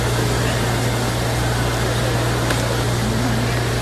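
Steady low hum and background murmur of a large, echoing show hall, with faint distant voices in the crowd.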